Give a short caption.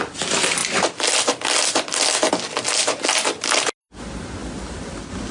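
Slime squeezed and kneaded by hand. The first part has fast, dense crackling squishes.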